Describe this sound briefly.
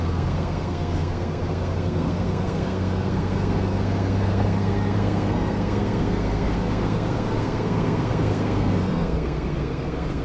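1971 Büssing DE double-decker bus engine heard from on board, running steadily with a faint whine that slowly rises in pitch.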